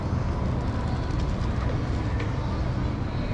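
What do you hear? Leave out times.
Steady city street noise, mostly the low rumble of traffic on the road beside the sidewalk.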